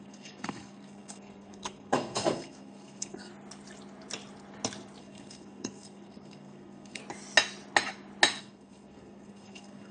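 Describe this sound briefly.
Forks and spoons clinking and scraping against plates of spaghetti.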